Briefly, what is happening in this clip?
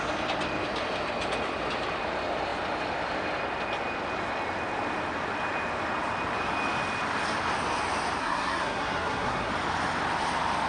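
Jet engines of taxiing airliners, a steady roar.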